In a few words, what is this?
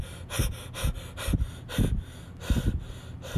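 breathing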